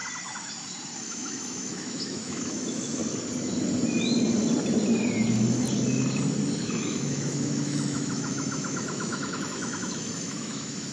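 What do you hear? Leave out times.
Outdoor ambience: birds giving short falling chirps and trills over a steady high insect buzz.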